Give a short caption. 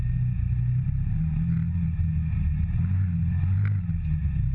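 CFMOTO ZForce 550 side-by-side's single-cylinder engine running steadily while driving a dirt trail, heard from inside the cab.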